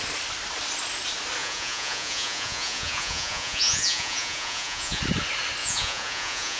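Two Doberman dogs, a puppy and an adult, play-wrestling on grass: scuffling and rustling, with a few low thuds about four and a half seconds in. There are a couple of short high chirps in the middle.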